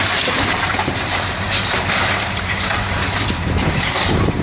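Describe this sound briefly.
Caterpillar hydraulic demolition excavator running steadily while its jaw attachment crunches and tears at the building's concrete, panels and metal, giving a string of sharp cracks and clattering debris.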